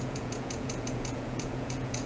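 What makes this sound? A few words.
ultrasonic probe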